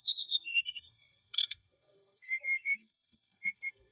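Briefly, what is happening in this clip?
Brown-chested jungle flycatcher singing without pause.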